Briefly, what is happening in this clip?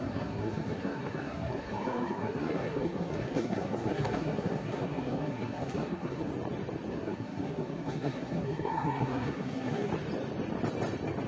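Coaches of an express passenger train running on rails, heard from an open doorway: steady wheel-on-rail noise with clickety-clack over rail joints.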